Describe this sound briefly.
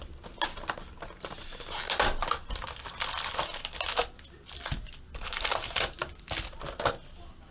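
Clear plastic shrink-wrap being torn and crumpled off a trading-card box: irregular crinkling and crackling with small clicks.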